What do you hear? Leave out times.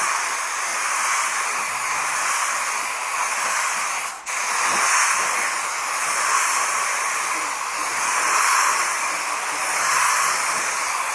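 Compressed-air suction-feed spray gun hissing steadily as it sprays paint.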